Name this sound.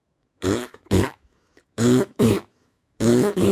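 goat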